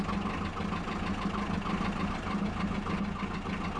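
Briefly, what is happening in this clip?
Marine inboard diesel engine running steadily at idle just after a cold start following winter layup, its glow plugs still held on until it settles.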